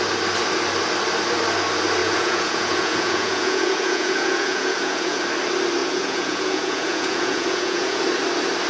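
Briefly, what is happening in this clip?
Steady mechanical hum and hiss, like a running fan.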